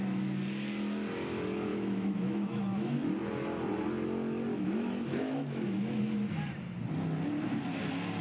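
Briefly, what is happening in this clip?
Monster truck engine running at a steady pitch.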